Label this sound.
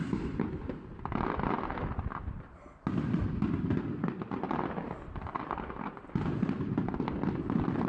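fireworks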